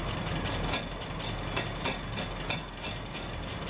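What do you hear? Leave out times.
Farmall Super H tractor's four-cylinder gasoline engine idling steadily, heard at the exhaust stack.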